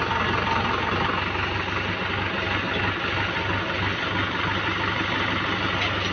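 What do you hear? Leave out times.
Diesel engine of an Indo Power 14-tonne hydra crane running steadily while the crane lifts a cone crusher's top assembly.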